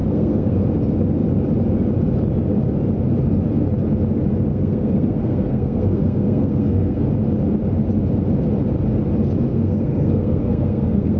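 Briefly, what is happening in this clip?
Steady jet engine and airflow noise inside a jet airliner's cabin during the climb after takeoff, loud and unchanging throughout.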